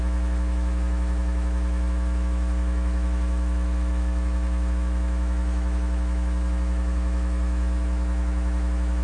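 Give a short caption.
Steady electrical mains hum: a low, unchanging buzz with no other sound over it.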